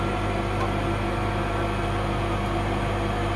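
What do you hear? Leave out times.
A steady machine hum: several fixed tones over an even background noise, with no change or distinct events.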